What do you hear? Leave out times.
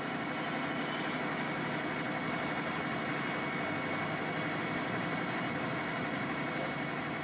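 Vredo VT3306 slurry injector's engine running steadily while the machine stands at its buffer container with the filling arm over it.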